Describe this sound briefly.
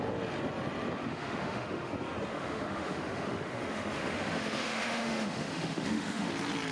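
Pickup trucks' engines revving hard and running at full throttle as they drag race up a snowy hill.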